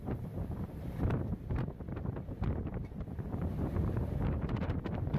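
Strong blizzard wind buffeting the microphone: a loud, steady low rumble with gusts that come and go.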